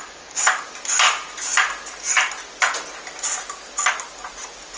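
Abacus (soroban) beads clicking against the frame as the upper beads are pushed up to reset the abacus to zero: about ten sharp clicks at a steady pace of nearly two a second.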